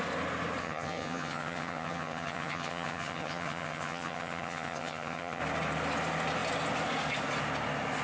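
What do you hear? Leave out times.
Wheel loader's diesel engine running steadily close by while it pushes and scoops earth with its bucket.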